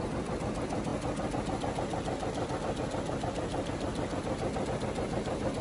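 Vamatex P1001 rapier loom with a Fim dobby running: a loud, fast, even mechanical clatter, one beat per pick, over a dense steady machine din.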